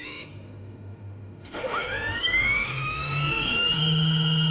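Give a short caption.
2M2 Magic Tank key cutting machine's cutter spindle motor spinning up.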